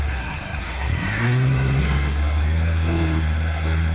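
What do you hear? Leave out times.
Land Rover Defender engine idling steadily.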